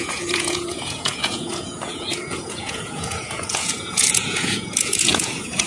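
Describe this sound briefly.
Nylon cast net with sinkers being handled and shaken out on the ground as fish are picked from it: soft, scattered rustles and light clicks, coming and going.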